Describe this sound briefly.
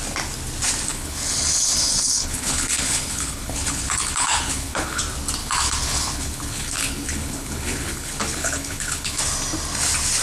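Cutlery and dishes clinking and tapping during a meal, in scattered clicks with chewing between them, over a steady low hum.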